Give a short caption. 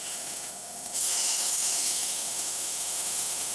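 Zucchini and carrot fritters sizzling in a thin layer of olive oil in a nonstick grill pan as they are turned over.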